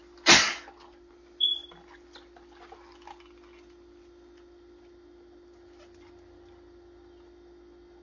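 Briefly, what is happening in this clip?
Gloved hands quietly scrub plastic tubing with a brush under soapy water, with faint small clicks and sloshes over a steady hum.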